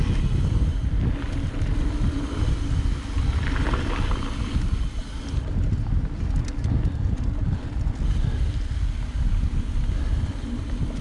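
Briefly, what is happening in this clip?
Wind rushing over the microphone and the steady rumble of a Yeti SB66A mountain bike's tyres on a dirt trail at descending speed, with occasional knocks and rattles from the bike over bumps.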